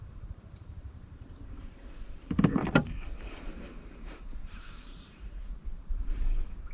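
Night insects chirping in a steady high drone over a low rumble, with a brief knocking clatter about two and a half seconds in, the loudest sound.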